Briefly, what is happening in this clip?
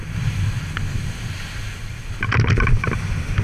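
Skis sliding and scraping over snow through a run of turns.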